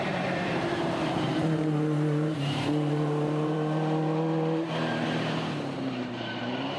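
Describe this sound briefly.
Škoda 120S rally car's rear-mounted four-cylinder engine driven hard on a tarmac stage. Its note climbs through the revs and drops back on gear changes and lifts for bends.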